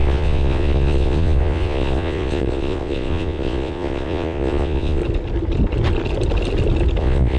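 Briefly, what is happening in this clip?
Gravel bike tyres rolling steadily over a loose gravel track, a continuous rumble with small ticks and rattles from stones and the bike, under wind buffeting the action camera's microphone.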